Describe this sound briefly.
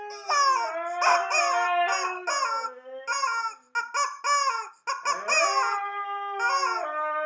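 A yellow rubber chicken toy squeezed again and again, giving many short, shrill squawks, while a husky howls along in long, wavering notes.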